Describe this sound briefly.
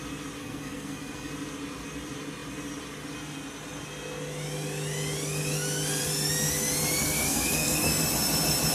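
Front-loading washing machine running with a steady low hum.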